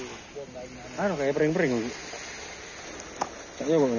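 A man's voice speaking briefly over a steady hiss of background noise, with two quick sharp clicks about three seconds in.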